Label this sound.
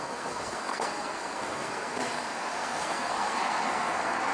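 traffic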